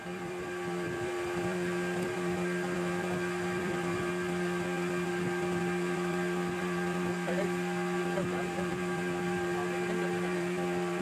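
Ferry boat's engine running steadily, a continuous low drone heard from on board.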